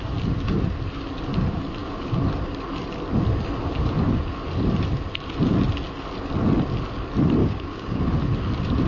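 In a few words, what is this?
wind noise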